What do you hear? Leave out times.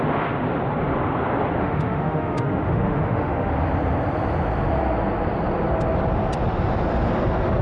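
Airbus A350's Rolls-Royce Trent XWB turbofans at take-off power as the airliner climbs out overhead.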